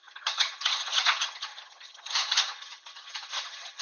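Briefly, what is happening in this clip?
A kitchen knife cutting fresh greens (daikon sprouts and green onions) on a cutting board, with crisp slicing and rustling as the greens are handled and scraped along, coming in clusters with short pauses between.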